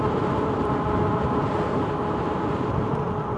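Rad Power Bikes RadRover 5 e-bike's geared rear hub motor running under throttle, a steady whine that holds one pitch, over a low rush of wind and road noise.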